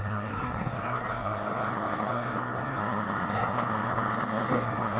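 Truck-mounted water well drilling rig running, a loud, steady mechanical noise that does not let up.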